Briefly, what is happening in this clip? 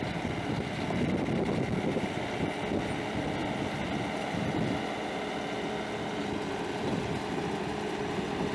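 Bobcat S570 skid steer's 2.4-litre four-cylinder diesel engine running steadily.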